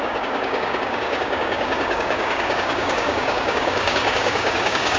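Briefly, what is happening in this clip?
An LNER A3 Pacific steam locomotive hauling a train of Pullman coaches, its running noise growing steadily louder as it approaches.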